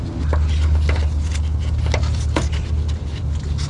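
Scattered light clicks and scrapes of a screwdriver and gloved hands working at a hose clamp on a metal fuel line, a few irregular ticks over the whole stretch. Under them runs a steady low hum.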